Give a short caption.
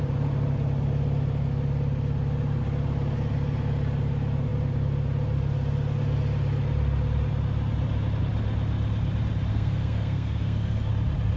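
A 2022 Kawasaki Z900RS's inline four-cylinder engine idling steadily in neutral.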